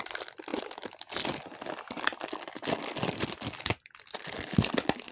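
Thin clear plastic bag crinkling and rustling as hands handle and work at it to get the gashapon figure inside out, with a brief lull about three and a half seconds in.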